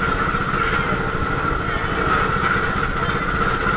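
A machine running steadily nearby: a constant low rumble with a steady high whine over it.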